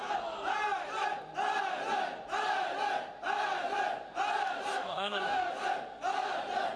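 A group of men chanting a short call in unison, repeated in a steady rhythm about once a second.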